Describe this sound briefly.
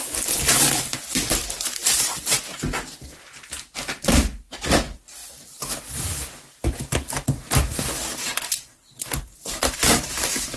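Packing tape being slit and peeled off a large cardboard box: scraping, ripping and rustling, with light knocks on the cardboard.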